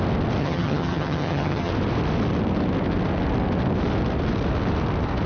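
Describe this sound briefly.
Aerolite 103 ultralight aircraft in flight: its engine running steadily at cruise, under a loud, even rush of wind over the microphone in the open cockpit.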